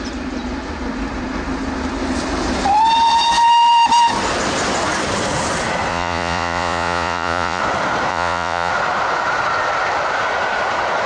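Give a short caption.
Double-headed GWR steam locomotives 6024 King Edward I and 5029 Nunney Castle approaching with their train, the sound of the engines working growing steadily louder.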